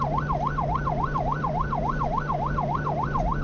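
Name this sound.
ambulance siren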